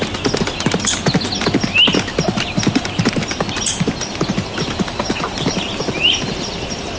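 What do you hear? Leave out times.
A horse trotting, its hooves beating in a steady run of hoofbeats.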